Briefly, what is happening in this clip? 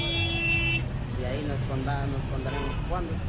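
Busy street traffic heard through a minibus's open window.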